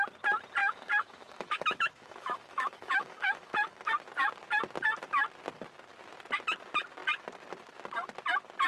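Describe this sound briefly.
Wild turkey yelping.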